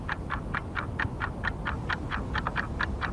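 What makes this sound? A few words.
ticking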